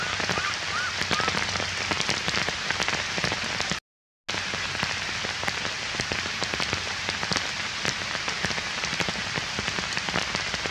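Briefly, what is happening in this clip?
Heavy rain falling steadily on wet ground, a dense patter of drops.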